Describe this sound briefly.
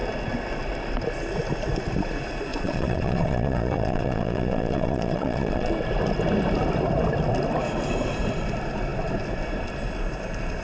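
Underwater sound of scuba breathing.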